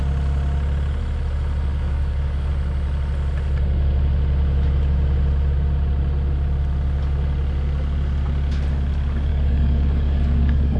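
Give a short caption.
Kubota KX040-4 mini excavator's diesel engine running steadily close by.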